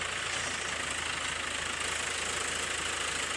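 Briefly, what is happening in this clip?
Heavy machinery's diesel engine running steadily under load while a mini excavator is lifted and lowered onto a tractor trolley.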